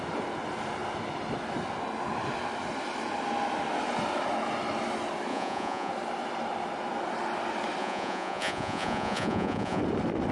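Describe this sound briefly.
Wind buffeting the microphone over a steady hum and the wash of water.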